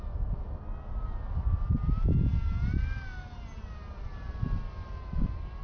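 Brushless electric motor (2205, 2300KV) and three-blade propeller of a foam RC flying wing whining in flight, its pitch rising to a peak about three seconds in and then falling away. Low rumbling gusts, like wind on the microphone, come and go underneath.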